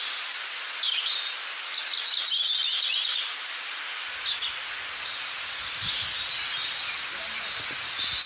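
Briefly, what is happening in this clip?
Songbirds singing, with many short chirps and trills overlapping over a steady faint hiss.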